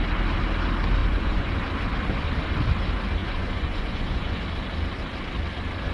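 Steady low rumble of idling road vehicles, with no clear tones or sudden sounds.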